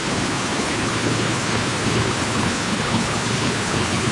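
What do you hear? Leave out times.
Waterfall rushing steadily, a dense even hiss that slowly grows louder.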